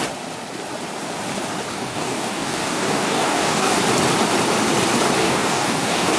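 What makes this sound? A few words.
stream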